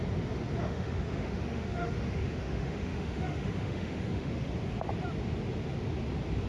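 Wind rushing on the microphone over the steady wash of beach surf, with a few faint short chirps and one brief squeak about four and a half seconds in.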